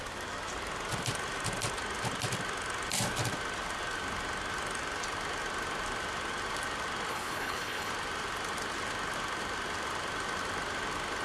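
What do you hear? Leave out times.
Steady rain.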